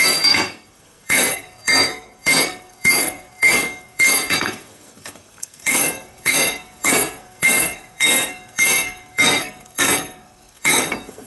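Hand hammer striking a red-hot railroad spike on a steel anvil in a steady run of blows, about two a second, each one ringing, with a short pause about four and a half seconds in. The blows are drawing out and squaring the spike's shank to gain length.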